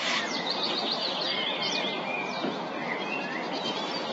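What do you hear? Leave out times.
Several small songbirds singing together, many short chirps and quick falling whistles overlapping, over a steady background hiss.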